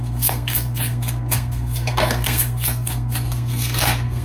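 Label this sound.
playing cards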